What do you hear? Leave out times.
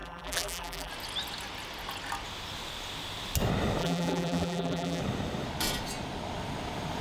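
Metal clinks of a stainless steel camp mug and kettle while instant coffee is made.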